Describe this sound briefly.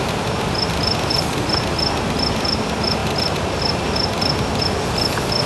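Cricket chirping: runs of short, high-pitched pulses repeating over a steady hiss, with a few brief clicks.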